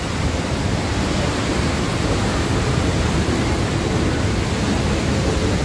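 Two-stream waterfall plunging into a pool, a steady rushing of falling water with no let-up. The falls are running unusually full.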